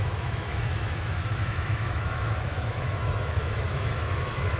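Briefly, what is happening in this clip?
Jet airliner engines spooling up.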